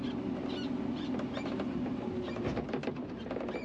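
Massey Ferguson tractor's diesel engine running steadily, heard from inside the cab as it drives slowly over rutted ground. A run of light rattles and clicks from the cab comes about halfway through.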